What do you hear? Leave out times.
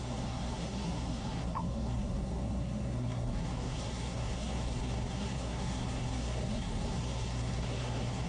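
Steady hiss of a hot air rework station blowing hot air onto a circuit board to reflow solder paste, over a low electrical hum.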